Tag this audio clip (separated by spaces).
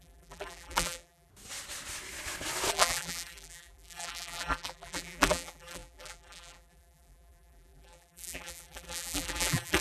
ancient-maps treasure-map thick-paper-maps rolled-paper